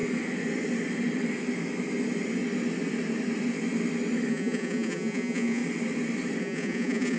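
Steady mechanical drone: an even hiss with a low hum underneath, unchanging throughout.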